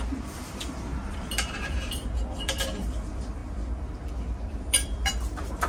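Cutlery clinking against a plate during a meal: a handful of light, sharp clicks, the sharpest about four and a half seconds in, over a low steady hum.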